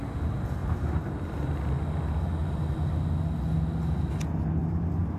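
A motor vehicle engine running with a steady low rumble that grows louder about a second in.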